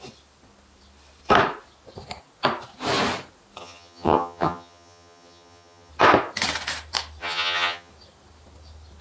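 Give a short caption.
Pine boards being handled and set down on a workbench: a string of sharp wooden knocks.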